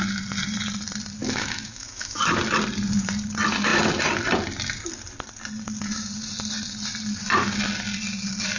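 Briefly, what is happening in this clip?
Batter-coated pumpkin-flower fritters sizzling as they fry in a little oil in a pan, with a metal spatula scraping and clicking against the pan as they are turned.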